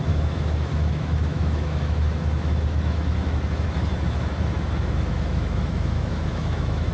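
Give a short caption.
Vermeer TG 400 tub grinder running steadily under load, its 425 hp CAT 3406 diesel engine driving the mill as it grinds wood waste into mulch. A loud, constant machine drone with a deep engine tone.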